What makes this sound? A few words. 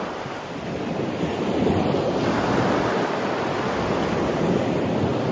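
ocean waves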